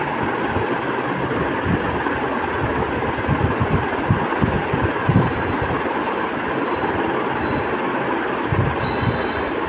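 Chopped onions sizzling steadily in hot oil in an aluminium wok, with a few soft low knocks in the middle.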